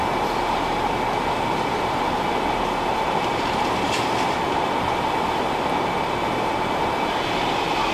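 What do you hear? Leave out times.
Steady hum and hiss of milking-parlour machinery, the vacuum and milking equipment running without a break during milking.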